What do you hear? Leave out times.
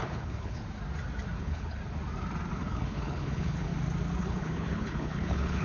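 Motor vehicle engines running in road traffic, a steady low hum.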